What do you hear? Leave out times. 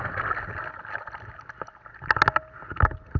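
Sea water splashing and sloshing against a body-mounted action camera during kitesurfing.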